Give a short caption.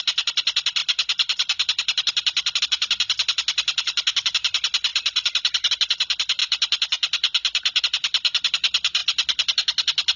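Tengkek buto (Oriental dollarbird) giving its long, harsh chattering call: a very fast, unbroken run of rasping notes.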